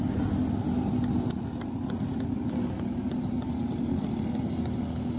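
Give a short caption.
Racing flat karts' small engines running together, a steady engine sound with no let-up.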